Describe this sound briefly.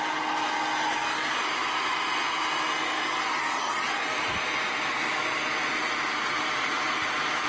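Electric heat gun running steadily, blowing hot air onto a lead jig head to heat it for powder coating.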